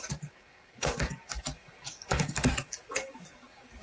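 Typing on a computer keyboard: irregular keystrokes in short clusters.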